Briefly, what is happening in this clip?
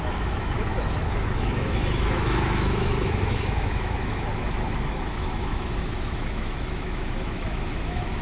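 Steady low rumble of vehicle engines standing by in the open.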